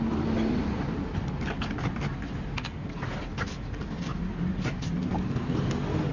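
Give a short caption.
A long knife slicing and scraping through the thick skin and flesh of an ocean sunfish, with many short clicks and scrapes over a steady street-side hum.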